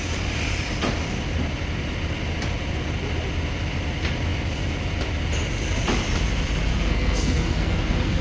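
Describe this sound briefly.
Kobelco SK210 hydraulic excavator's diesel engine running under load as it digs and swings, with hydraulic whine and a few sharp knocks.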